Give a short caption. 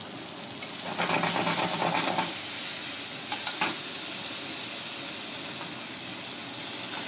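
Diced tomato frying in hot oil in a wok over a gas burner.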